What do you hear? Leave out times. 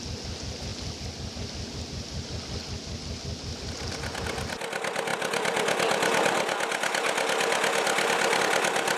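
A working narrowboat's diesel engine running with a steady, even beat: slow low pulsing while the boat sits in the lock.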